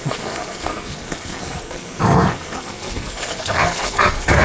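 Two large shaggy dogs rough-playing: scuffling, with a short burst of dog noise about two seconds in and a quick run of short growls near the end, a warning that the play has gone far enough.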